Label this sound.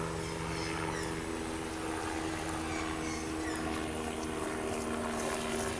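engine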